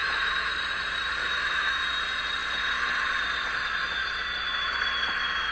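Diesel locomotive engine sound played by an ESU LokSound 5 decoder through the speaker of a model BR 218 locomotive as it runs along the track. A steady running sound with a high whine that slowly falls in pitch as the engine sound adapts to the required load.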